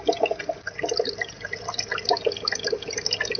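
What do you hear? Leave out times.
Aquarium water trickling steadily, with a dense patter of small drips.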